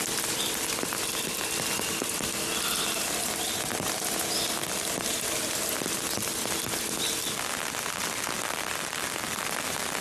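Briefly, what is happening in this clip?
Steady rain, with many separate drops ticking on a hard surface.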